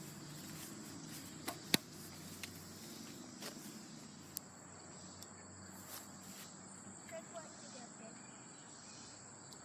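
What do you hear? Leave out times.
Outdoor ambience: faint, indistinct voices now and then over a steady high insect drone, with a few sharp knocks of handling.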